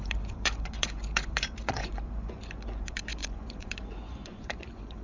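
Brown crab shell being cracked and pulled apart by hand: a scatter of sharp cracks and clicks, bunched about one and a half seconds in and again past the middle, over a steady low rumble.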